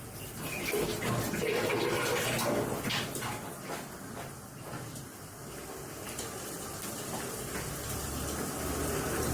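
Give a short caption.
Eggs sizzling as they fry in oil and onion-tomato masala in a metal kadai, the sizzle growing louder.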